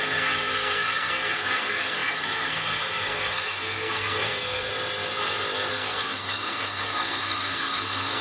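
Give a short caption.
Table saw ripping a block of wood, the blade cutting steadily and without a break as the wood is pushed through along the fence.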